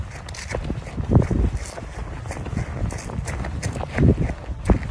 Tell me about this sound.
Soundscapes > Nature
Run in leaves some wind
I recorded this on my iPhone 17 Pro Max or me running through the leaves in my yard.